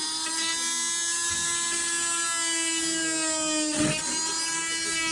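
Small handheld electric power tool running steadily at high speed with a high whine as it cuts a slot into a cabinet countertop. The pitch dips briefly about four seconds in, as the tool takes more load.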